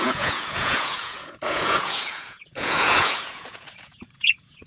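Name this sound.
power drill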